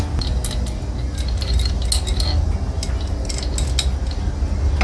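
Light metallic clicks and clinks as a Yamaha XJ750's camshafts and cam chain are handled and set onto the cylinder head, coming irregularly throughout.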